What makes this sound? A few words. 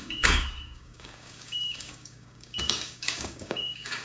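door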